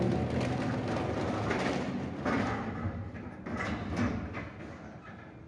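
Wheeled steel bakery rack loaded with metal trays rolling and rattling as it is pushed into a rack oven, the trays clattering with irregular knocks.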